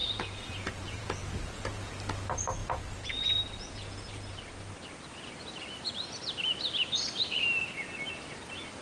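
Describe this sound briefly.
Small birds chirping, with a few sharp knocks scattered through.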